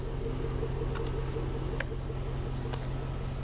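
A steady low mechanical hum with a faint regular pulsing, joined by a few faint high chirps and one sharp click about two seconds in.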